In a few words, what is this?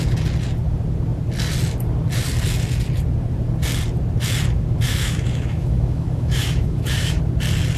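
safety razor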